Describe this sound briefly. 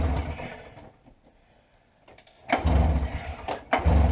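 Cold 1990 Arctic Cat Jag snowmobile's two-stroke engine being started.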